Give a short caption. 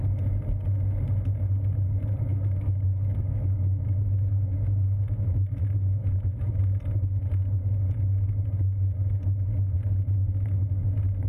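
Loud, constant low rumble of a seat-post-mounted action camera being shaken by a moving bicycle: road vibration through the mount and wind on the housing, with scattered small ticks from bumps and joints in the path.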